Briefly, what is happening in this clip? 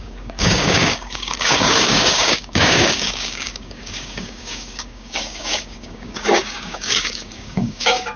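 Ceiling fan parts and their plastic-bag and paper packaging being handled and set down.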